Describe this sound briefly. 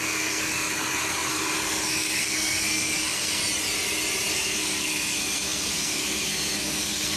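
Grimmer Schmidt 125 CFM skid air compressor's Ford gasoline engine.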